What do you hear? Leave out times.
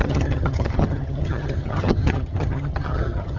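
Mountain bike ridden along a dirt trail: wind buffets the camera microphone with a heavy rumble, while the tyres and the rattling bike make frequent clicks and knocks over the bumps.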